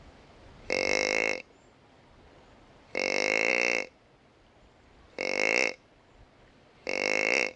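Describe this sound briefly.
Whitetail deer grunt calling.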